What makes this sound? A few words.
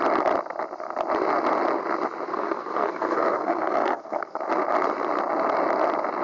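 wind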